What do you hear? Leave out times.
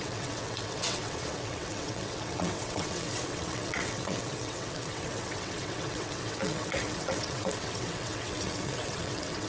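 Onion, garlic and ginger sautéing in oil with chicken strips in a wok: a steady sizzle, with a wooden spoon scraping and knocking against the pan now and then as it is stirred.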